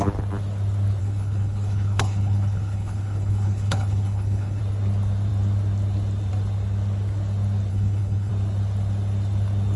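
A stainless steel pot of soup boiling on a glass-top hob, with a steady low hum underneath, while a metal ladle skims off the foam and ticks sharply against the pot twice, about one and a half and three and a half seconds in.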